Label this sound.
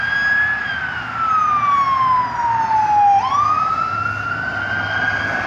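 siren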